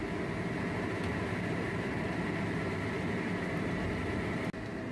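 Steady whirring hum with no distinct events, dropping out abruptly for an instant about four and a half seconds in.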